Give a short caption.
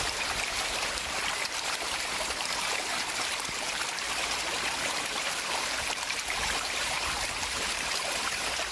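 A dense mass of walking catfish crowded in shallow water inside a net, thrashing and splashing all together: a steady churning splash with a fine crackle running through it.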